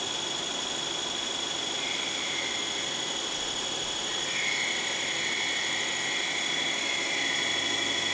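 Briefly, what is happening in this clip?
Mazak CNC lathe spindle spinning up to about 2000 rpm.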